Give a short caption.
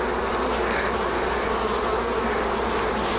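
Honeybees buzzing steadily around an opened hive.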